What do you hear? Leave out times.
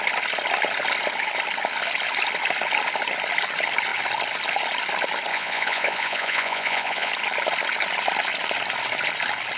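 Small creek running: a steady, even rush of flowing water dotted with many small splashes.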